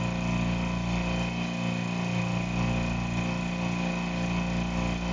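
Reciprocating refrigeration compressor running steadily with the suction blocked off, pumping down: an even machine hum with a steady high-pitched tone over it.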